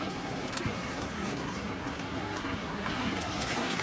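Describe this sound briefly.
Water splashing and sloshing in a plastic bucket as raw green mangoes are washed by hand.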